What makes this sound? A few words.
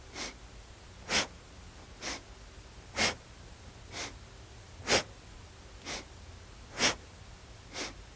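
breathing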